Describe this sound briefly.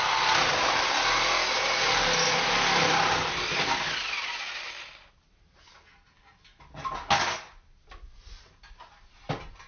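Reciprocating saw cutting through the car's steel front-end sheet metal.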